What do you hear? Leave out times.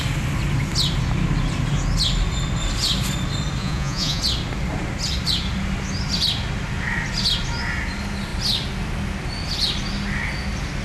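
Small birds chirping over and over.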